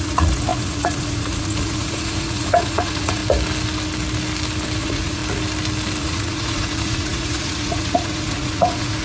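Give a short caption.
Onion masala sizzling in a non-stick frying pan as fried rui fish pieces are set into it one by one, with scattered light knocks and taps in the pan.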